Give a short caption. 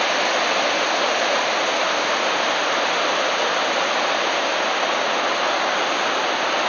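Water jetting from the spillway gates of the Cahora Bassa dam and plunging into the gorge below.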